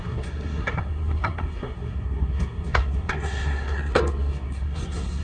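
A few scattered small clicks and ticks as wiring and metal parts are handled, with a battery cable being fed back under a motorcycle oil tank. A low steady hum runs underneath.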